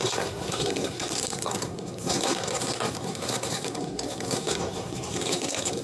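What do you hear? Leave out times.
Crinkling of a plastic snack packet, with small crunchy snack pieces clicking and rattling as they drop into a lunchbox in irregular bursts.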